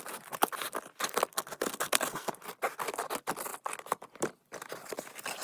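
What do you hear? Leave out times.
Scissors cutting through the packing tape on a cardboard box, a quick run of snips and scrapes. Later the cardboard flaps are pulled open and the wrapping inside rustles.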